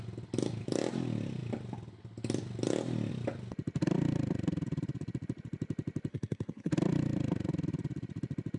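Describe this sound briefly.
Honda Grom's 125 cc single-cylinder engine through a modified exhaust, accelerating through the gears.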